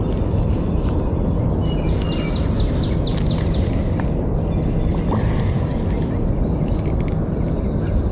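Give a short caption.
Outdoor riverside ambience: a steady low rushing noise with a thin, steady high whine throughout, a few faint clicks and a couple of brief soft noises.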